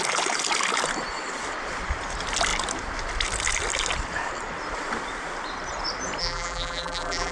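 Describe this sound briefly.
Shallow river running over stones, a steady rushing babble, with birds chirping now and then.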